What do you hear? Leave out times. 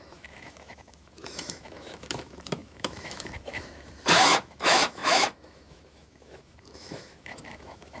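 Cordless drill driving screws into a wooden upright, in a series of short bursts.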